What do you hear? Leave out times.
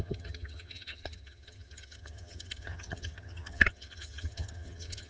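Muffled underwater sound of water moving past the camera: a low rushing that swells and fades a few times, with scattered sharp clicks.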